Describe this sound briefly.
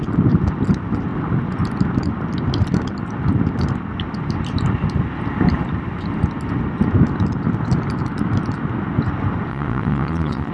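Wind and water noise on a low, spray-wet camera riding on a boat: an uneven low rumble with irregular swells and many small splashing ticks.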